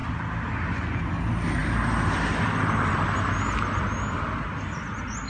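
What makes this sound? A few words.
vehicle engine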